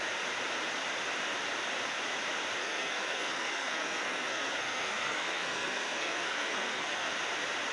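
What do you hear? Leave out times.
Chinda Falls, a wide waterfall of many strands pouring over a rock ledge into a pool: a steady, even rush of falling water.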